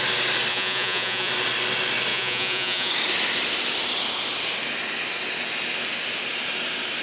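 Abrasive blasting: compressed air and garnet abrasive jetting from a sandblast nozzle at 100 psi, a steady hiss. It drops somewhat in level between about three and five seconds in.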